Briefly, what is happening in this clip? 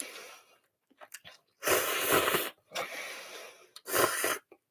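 A person eating curry cup noodles.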